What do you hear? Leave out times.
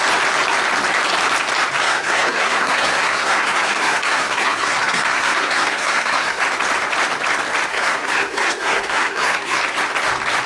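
Audience applauding.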